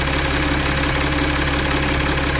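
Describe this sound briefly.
Citroën C6 engine idling, heard close up at the drive belt and pulley.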